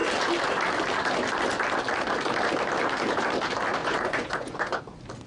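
Audience applauding, many hands clapping at once; the applause dies away about five seconds in.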